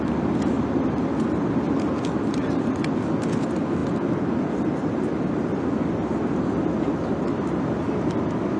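Steady, loud drone of an airliner cabin in flight, engine and airflow noise filling the cabin, with small scattered clicks from foil meal trays being handled.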